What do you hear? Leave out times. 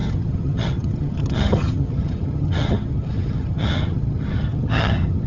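A woman breathing hard.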